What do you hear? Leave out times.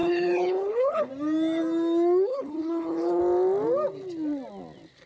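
A pack of spotted hyenas calling at a kill.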